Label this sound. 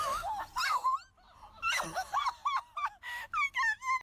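laughter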